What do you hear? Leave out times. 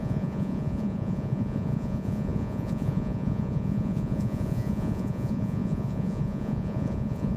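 Steady drone of a Boeing Jetfoil's gas turbines and waterjet propulsion heard inside the passenger cabin while under way at speed, with a faint steady whine above the low hum.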